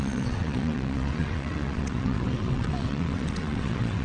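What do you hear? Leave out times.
Steady low rumble of distant road traffic.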